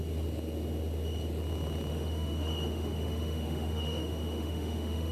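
Light aircraft's piston engine and propeller droning steadily, heard from inside the cockpit, with power on in a steep turn. A faint high beep repeats about every second and a half.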